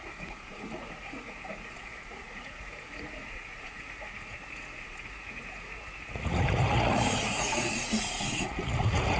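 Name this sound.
exhaled bubbles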